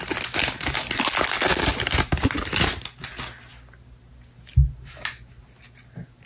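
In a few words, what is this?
card pack wrapper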